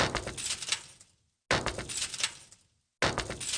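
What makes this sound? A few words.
sound effect loop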